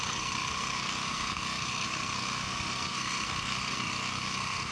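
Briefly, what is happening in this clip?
A 7 kW portable generator's engine running steadily at governed speed under an output test.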